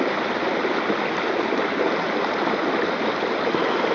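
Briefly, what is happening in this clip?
A small stream running over flat rock, a steady rush of water.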